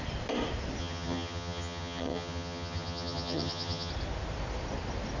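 Metal clanks and knocks from fitting a replacement self-propel transaxle and its mounting bolts under a push mower's deck: a sharp clank at the start, smaller knocks about a second and two seconds in, then a quick run of faint ticks.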